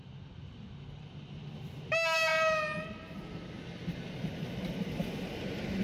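EN57 electric multiple unit sounding its horn once, a single note of about a second, about two seconds in. Afterwards the rumble of the approaching train grows steadily louder.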